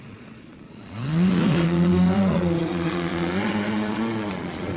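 Multirotor fishing drone's propellers spinning up for takeoff about a second in: a buzzing hum that rises in pitch, then holds and wavers as the drone climbs away. Gentle surf hiss under it before takeoff.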